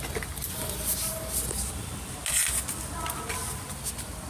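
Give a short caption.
Metal-bodied smartphones handled and set down on a woven placemat: a few sharp clicks and taps.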